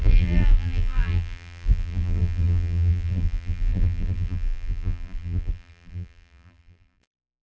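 Low rumbling and repeated dull thumps on the microphone, with a short wavering voice-like cry about half a second in; the sound fades out to silence near the end.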